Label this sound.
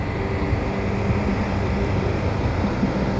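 background noise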